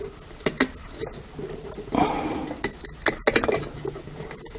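A soft silicone rubber toy shell being pulled by hand off its glued plastic nightlight base: scattered small clicks and snaps, with a brief rubbing sound about two seconds in.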